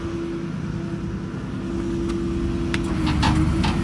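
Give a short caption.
A diesel truck engine, the tow truck's 6.6 L Duramax, idling steadily under a constant whine.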